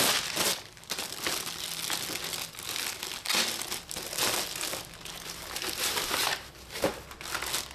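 Clear plastic packaging crinkling and rustling as it is pulled off and handled in uneven bursts, with one sharp click about three and a half seconds in.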